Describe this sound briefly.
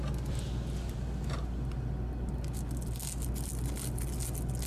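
Bearded dragon chewing a cicada: crisp, irregular crunches and clicks of the insect's shell, coming in flurries, over a steady low hum.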